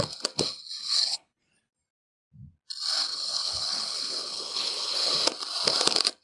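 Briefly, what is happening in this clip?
Kitchen knife slicing through molded kinetic sand: a grainy, crunchy scraping.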